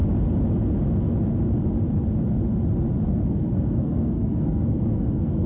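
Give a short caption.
Cabin noise of a Boeing 737-700 landing: steady engine and airflow rush with faint engine tones.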